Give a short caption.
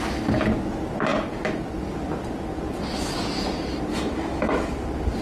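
A few short clinks and knocks of metal tools and engine parts being handled.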